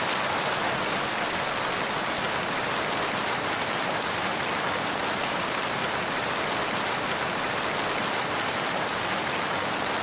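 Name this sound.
rain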